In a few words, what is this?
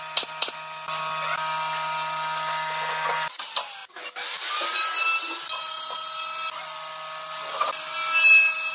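nail gun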